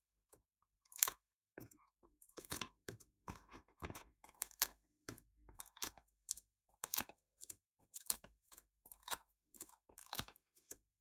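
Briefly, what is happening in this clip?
Slime and soft clay being pressed and handled by hand.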